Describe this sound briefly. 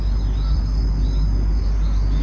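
Insects chirping: many small repeated chirps and a thin steady high tone, over a steady low rumble.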